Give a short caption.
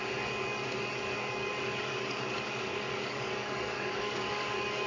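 Electric mixer motor running steadily, beating the eggs, sugar and liquids for the sponge batter.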